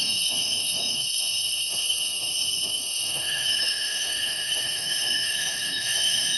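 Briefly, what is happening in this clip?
Borneo rainforest chorus of insects and cicadas: several steady high-pitched drones, one of them a shrill hiss at the very top, and a steady trill that drops out briefly and returns.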